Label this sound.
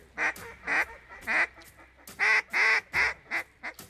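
duck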